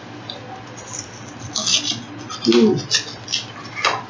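Paper pages of a handmade journal rustling and crackling as stuck pages are pulled apart and handled: quiet at first, then a few crisp rustles and sharp clicks in the second half.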